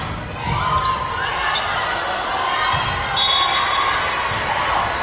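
Volleyball play in an echoing gym: several thuds of the ball and players on the court, with squeaking sneakers and shouted calls.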